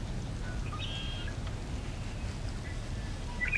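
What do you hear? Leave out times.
Bird-like chirps: three short bursts of high twittering.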